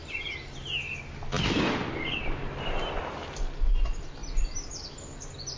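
A single gunshot about one and a half seconds in, followed by a rolling echo lasting over a second, with small birds chirping before and after. A low thump near the middle is the loudest moment.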